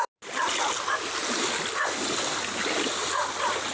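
Water splashing and sloshing as people wade through a shallow stream, with irregular splashes from their steps. The sound cuts out for a moment just after the start.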